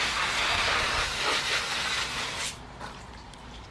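Water spraying from a pistol-grip garden hose nozzle, a steady hiss that stops about two-thirds of the way in.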